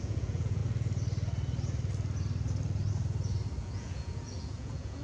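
A low, pulsing engine rumble that swells for about three seconds and then fades, like a motor vehicle going by, with faint short high chirps above it.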